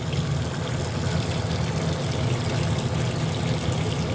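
Bathroom sink tap left running: a steady rush of water with a low hum under it.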